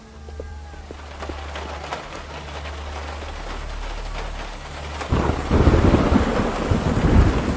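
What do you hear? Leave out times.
Heavy rain falling.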